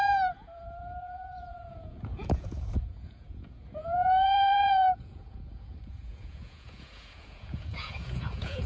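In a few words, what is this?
ATV engine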